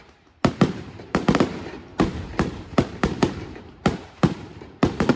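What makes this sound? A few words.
fireworks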